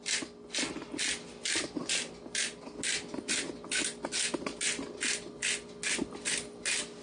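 Handheld peppercorn grinder being twisted, cracking whole peppercorns with a gritty crunch on each twist, about three a second, stopping near the end.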